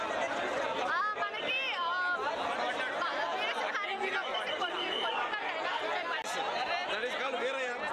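A woman talking into an interview microphone over the steady chatter of a crowd around her.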